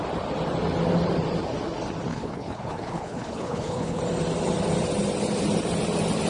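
A car driving at a steady speed: a steady engine drone under heavy road and wind noise.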